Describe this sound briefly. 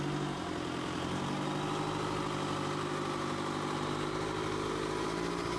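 Cummins 4BT four-cylinder turbo-diesel in a Toyota FJ40 Land Cruiser, revving up and down under load as the truck crawls up a muddy, rocky trail, growing louder as it comes closer.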